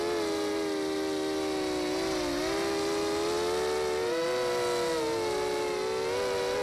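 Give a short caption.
Lumenier 250 racing quadcopter's brushless motors and propellers running close up, a loud buzzing whine whose pitch rises and falls constantly with the throttle.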